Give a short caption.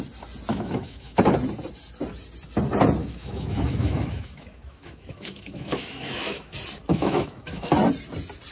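A hand brush scrubbing a pickup truck's body during a car wash, in irregular back-and-forth rubbing strokes.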